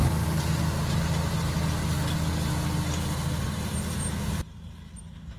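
Deutz-Fahr tractor engine running steadily while driving a round baler. About two-thirds of the way through it cuts suddenly to a much fainter engine hum.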